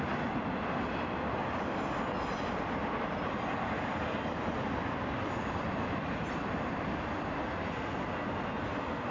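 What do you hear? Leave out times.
A train rolling through a grade crossing: a loud, steady rumble of wheels on rail that holds without a break, with scattered clicks.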